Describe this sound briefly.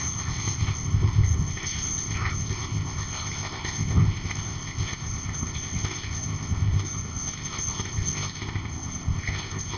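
Interior ride noise of a New Flyer XN40 city bus under way: the Cummins Westport L9N natural-gas engine and Allison automatic transmission run under a steady low rumble mixed with road noise.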